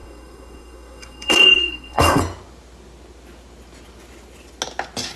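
Glass sugar dispenser with a metal cap clinking: two sharp clinks about two-thirds of a second apart, the first with a brief high ring, then a few light clicks near the end.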